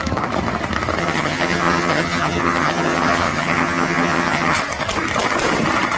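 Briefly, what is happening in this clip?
Firecrackers in a burning Ravana effigy going off in a dense, rapid crackle, with a crowd's voices.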